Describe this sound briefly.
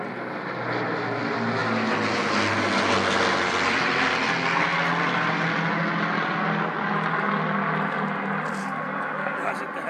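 Avro Lancaster bomber's four Rolls-Royce Merlin piston engines as it flies low overhead.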